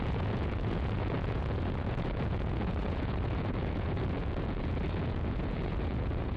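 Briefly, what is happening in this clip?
Loud wind rushing over the microphone of a wing-mounted camera on a Multiplex Blizzard electric RC plane in fast flight.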